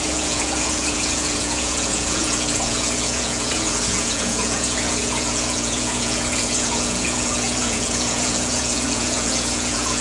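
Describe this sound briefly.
Aquarium filter and aeration running: steady trickling, bubbling water over a steady low motor hum.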